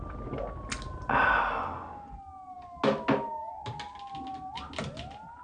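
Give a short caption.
Several distant sirens wailing and overlapping in the background, with sharp knocks and clinks of a wine glass being handled and set into a silicone wall holder.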